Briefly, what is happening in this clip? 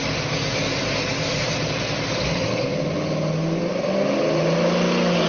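Ford 302 small-block V8 crate engine, carbureted and with a hydraulic roller cam, running on an engine dyno.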